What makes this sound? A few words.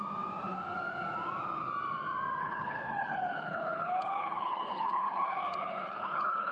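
fire engine siren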